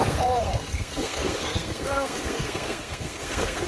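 Gusty wind buffeting the microphone as an uneven low rumble, with a child's brief vocal sounds about half a second in and again about two seconds in.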